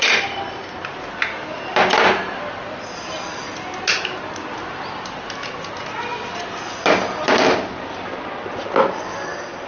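Sharp plastic clicks and knocks from a mobile phone and its battery being handled, some coming in quick pairs, about five groups in all.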